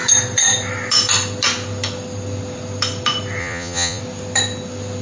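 Metal spoon clinking against tall drinking glasses as muddled lychee is spooned in: a quick run of clinks in the first two seconds, then a few scattered ones.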